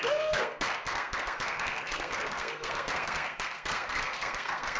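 A small group of people clapping, a dense irregular patter of hand claps, with a brief vocal exclamation just after it begins.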